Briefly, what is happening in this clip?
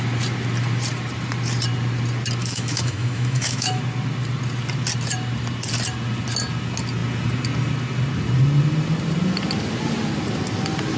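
Flathead screwdrivers scraping and clicking against concrete paver stones as they are worked into the joints to pry a paver loose, a scatter of sharp metal-on-stone ticks and scrapes.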